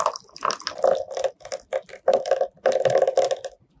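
Thick cake batter poured in a stream into a square metal cake ring, heard as a run of irregular wet plops that stops shortly before the end.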